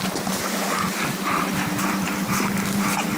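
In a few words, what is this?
dog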